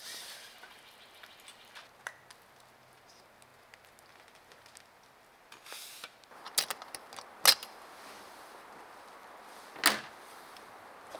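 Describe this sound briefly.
Outdoor camp gear being handled while packing up: scattered sharp clicks and knocks.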